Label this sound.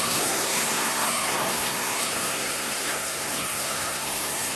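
cutting torch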